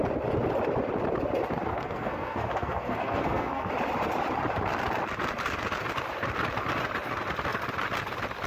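Passenger train running at speed, heard beside an open window: a continuous dense rumble and rattle with rushing air.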